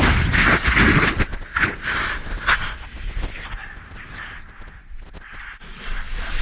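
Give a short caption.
Wind rumbling on an action-camera microphone out on choppy seawater, with water sloshing and splashing around a surfboard.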